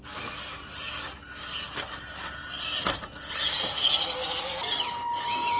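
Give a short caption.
Radio-controlled model van's small electric drive motor and gears whining and rasping as it drives in stop-start bursts over a wooden floor.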